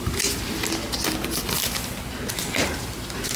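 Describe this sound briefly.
Soft crinkling and rustling of baseball trading cards in clear plastic sleeves being handled, with scattered small taps.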